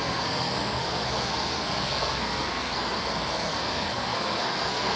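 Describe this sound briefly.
City traffic on a rain-wet street: a steady hiss of tyres on wet pavement under a general street hum.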